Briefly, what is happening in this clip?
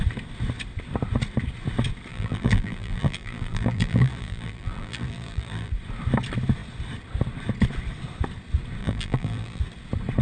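Classic cross-country skis gliding and scraping in groomed tracks.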